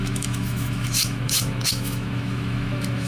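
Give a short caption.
Sanding stick rubbed over a plastic model-kit part in short, quick strokes.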